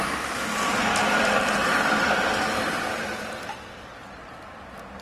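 Tatra KT4D tram passing, a rushing noise of wheels and motors over a steady hum. It swells to a peak one to two seconds in, then cuts off abruptly about three and a half seconds in, leaving quieter street noise.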